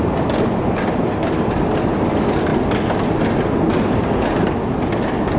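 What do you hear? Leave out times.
Long metro escalator running, a steady mechanical rumble with a continual irregular clatter of clicks from the moving steps and machinery.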